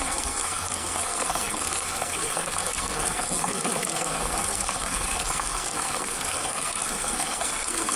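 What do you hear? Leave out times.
Shallow water trickling steadily over a flat rock channel and spilling into a small pool; faint and even.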